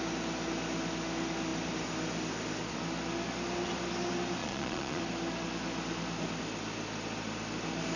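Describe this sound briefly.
Forklift running steadily: an even mechanical hum with a whine whose pitch shifts slightly up and down.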